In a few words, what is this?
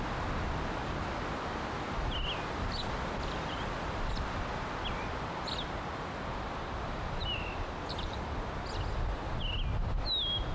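birds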